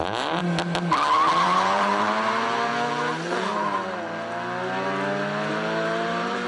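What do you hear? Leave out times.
Race cars' engines revving hard as they launch and accelerate in a drag race, the pitch climbing in each gear and dropping back at each gear change, several times over.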